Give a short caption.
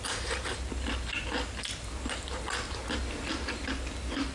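Close-miked eating of spicy papaya salad with rice noodles and pickled crab: wet chewing and biting as a steady run of small mouth clicks.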